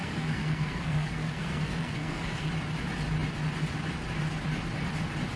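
Steady, unchanging low hum with an even hiss over it, a constant background drone in the room.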